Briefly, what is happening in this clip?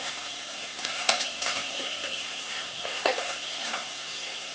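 A cat's claws raking and tugging at the sisal rope of a scratching post: a handful of short, scratchy rasps and taps.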